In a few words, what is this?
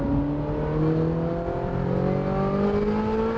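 car engine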